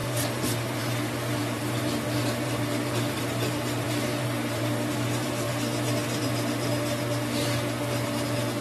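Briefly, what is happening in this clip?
Mechanical pencil scratching short strokes on paper, a few scattered strokes over a steady low hum.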